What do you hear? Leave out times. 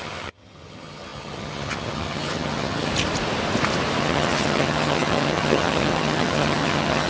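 Steady rush of a fast-flowing woodland river and its small waterfalls.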